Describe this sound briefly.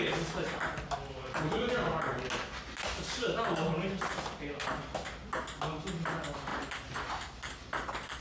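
Table tennis balls clicking off paddles and the table, many quick hits in an irregular run.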